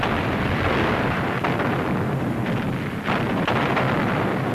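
Artillery shells exploding: a continuous heavy rumble of shellfire with several sharper blasts through it, on an old newsreel soundtrack.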